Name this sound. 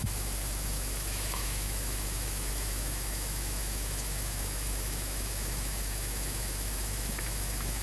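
hum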